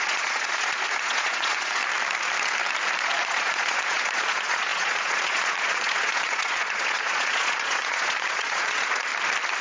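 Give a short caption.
Audience applauding steadily, a dense, even clapping that holds at the same level throughout.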